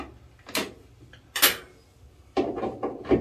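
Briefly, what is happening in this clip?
Hand screwdriver taking out the screws that hold a Maytag dryer's control console, to get at the timer: irregular small clicks, scrapes and knocks of metal tool on screw and plastic panel.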